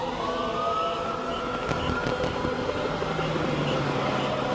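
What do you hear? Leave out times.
A siren wailing slowly up and down over constant background noise.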